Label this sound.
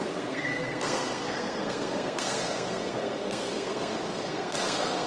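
badminton shuttlecock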